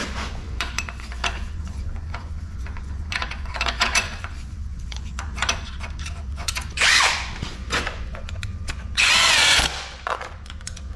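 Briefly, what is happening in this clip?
Several short runs of a cordless power tool spinning out the timing-belt tensioner and guide bolts, with clinks of hand tools and metal parts between them.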